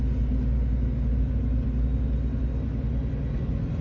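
Road train's diesel engine running steadily under way, a low even rumble heard from inside the truck's cab.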